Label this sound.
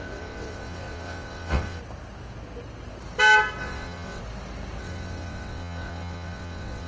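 car horn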